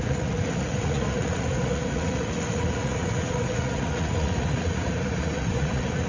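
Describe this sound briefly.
Empty coal cars of a Union Pacific freight train rolling past at close range: a steady rumble and clickety-clack of steel wheels on rail.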